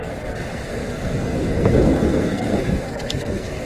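Wind buffeting the microphone on a small fishing boat, a steady low rumble that swells into a stronger gust about two seconds in.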